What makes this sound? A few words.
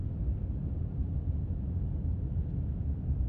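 car interior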